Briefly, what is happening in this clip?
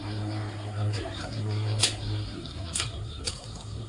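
Close-miked chewing of a chocolate-and-nut coated ice cream bar.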